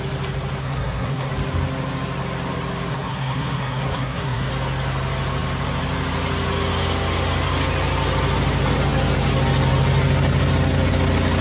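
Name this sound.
lawn mower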